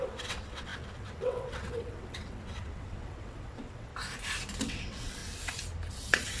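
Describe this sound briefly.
A sheet of A4 paper being folded in half and creased flat by hand: faint rustling, sliding and scraping strokes.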